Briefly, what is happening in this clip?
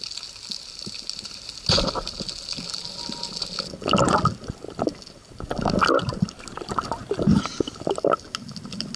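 Water splashing and sloshing around an underwater camera as a spearfisher surfaces, with a steady underwater hiss before and after.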